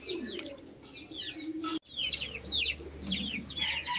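Birds chirping, many quick falling chirps, with a brief drop-out about one and a half seconds in; the chirping grows busier after it, and a held call comes in near the end.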